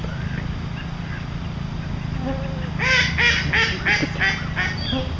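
Waterfowl calling: a quick series of about six or seven calls, roughly three a second, starting about two and a half seconds in, over a steady low background rumble.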